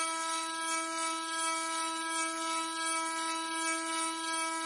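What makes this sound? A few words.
CNC router spindle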